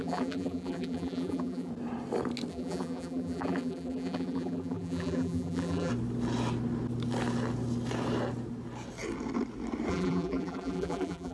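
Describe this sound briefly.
Biting and crunching of crumbly, powdery white chunks being eaten close to the microphone, many short crackly snaps throughout. A steady low hum runs underneath.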